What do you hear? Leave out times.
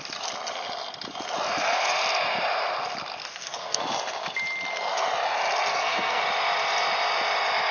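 PRC QX-4 mini rock crawler driving over rocks: its onboard truck engine sound module revving up and easing off with the throttle, pitch rising and falling several times, over the whine and clicking of its small electric motor and gears.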